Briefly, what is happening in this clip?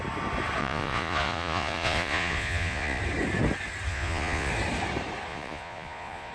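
High-speed train passing at speed.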